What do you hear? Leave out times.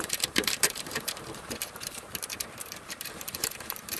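Small, irregular metallic clicks and scrapes of a hand tool working a screw on a VW bus's rear brake backing plate to free the handbrake cable.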